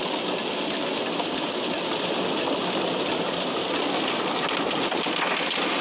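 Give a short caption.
Steady wet hiss of a car driving on a rain-soaked road in light rain, heard from inside the cabin.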